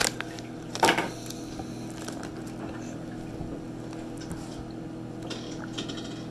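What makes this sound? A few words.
chip bag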